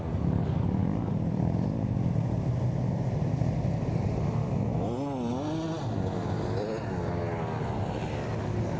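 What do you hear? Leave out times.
A pickup truck's engine running hard as it drives through sand and mud.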